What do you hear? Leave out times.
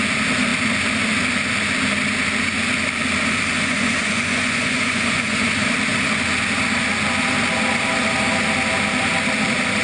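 Steady in-flight noise of a light aircraft heard from a wing-mounted camera: wind rushing over the microphone mixed with the drone of the engine and propeller.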